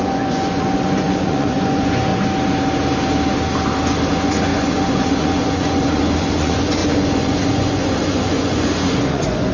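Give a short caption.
Traction elevator car travelling in its shaft.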